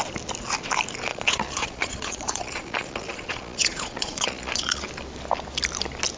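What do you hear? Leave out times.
Close-miked chewing of Cajun-seasoned fries dipped in ketchup: a steady run of soft bites, wet mouth clicks and smacks.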